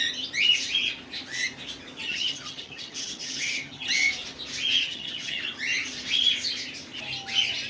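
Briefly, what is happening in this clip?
Many cockatiels chirping and calling at once, a dense, continuous chatter of short overlapping chirps, over a faint steady hum.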